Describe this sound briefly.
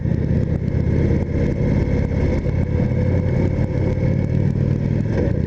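2015 Indian Chief Vintage's Thunder Stroke 111 V-twin running steadily while being ridden at road speed, heard from the rider's seat. Its note shifts a little a couple of times as the throttle changes.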